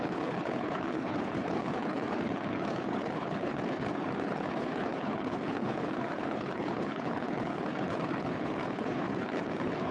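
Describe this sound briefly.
Daytime fireworks barrage: a continuous dense crackling packed with sharp bangs.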